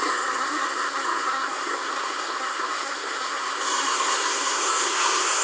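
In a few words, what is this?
noise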